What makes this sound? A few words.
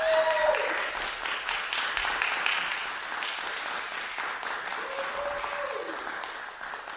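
applause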